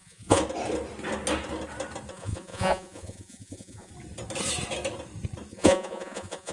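Cooking utensils clinking and knocking against a metal tawa griddle, with about five sharp knocks spread over several seconds and light scraping between them.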